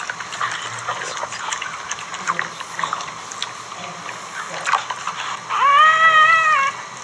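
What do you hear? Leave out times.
Newborn Boxer puppy crying: four high, wavering squeals.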